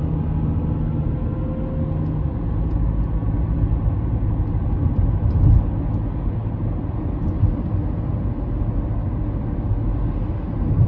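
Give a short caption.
Honda CR-V driving: a steady low rumble of engine and road noise.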